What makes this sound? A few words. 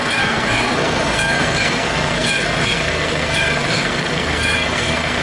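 crossing bell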